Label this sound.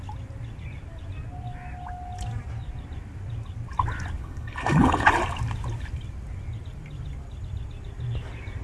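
water splash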